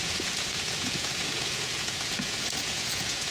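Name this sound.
rain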